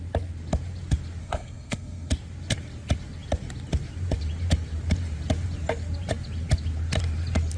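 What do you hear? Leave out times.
Knife chopping on a wooden board.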